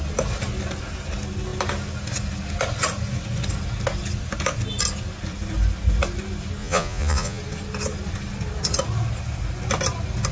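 Metal spoon clinking against the inside of a stainless steel pot as pieces of fish are turned and rearranged: about a dozen irregular sharp clicks, over a low steady hum.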